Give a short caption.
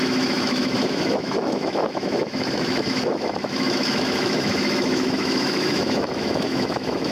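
Engine of a small motorboat running steadily while it tows a dinghy, its steady hum mixed with wind noise on the microphone.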